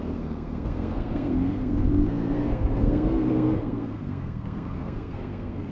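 Honda CRF450R's single-cylinder four-stroke engine running under throttle while riding, getting louder from about a second in, held hard for a couple of seconds, then easing off just before the four-second mark.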